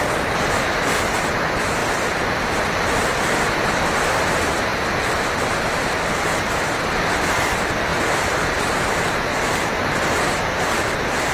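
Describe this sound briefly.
Steady rushing wind noise on the microphone of a camera flying high over a lake, even and unbroken throughout.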